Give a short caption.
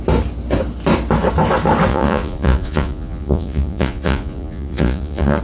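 A spoon stirring and scraping fried rice in a skillet.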